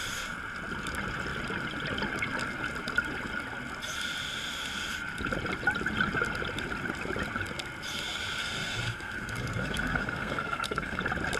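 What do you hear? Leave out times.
Scuba diver breathing through a regulator underwater, picked up through the GoPro's housing.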